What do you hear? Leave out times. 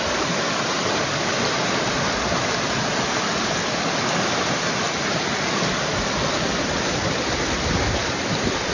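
Water rushing through a breached beaver dam: a steady churning rush of muddy water pouring through the gap into a ditch.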